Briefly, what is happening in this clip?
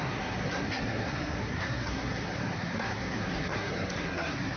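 Fire engine running steadily with a dense low rumble.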